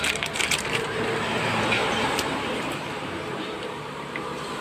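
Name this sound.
plastic packaging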